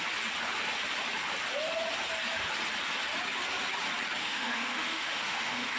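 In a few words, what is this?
voice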